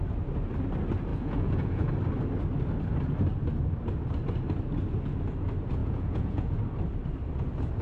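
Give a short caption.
Miniature steam train rolling steadily along its track, a continuous rumble with clickety-clack of the wheels on the rail joints.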